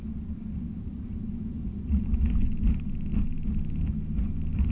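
Car cabin noise while driving: a steady low rumble of engine and tyres on the road, growing a little louder about two seconds in.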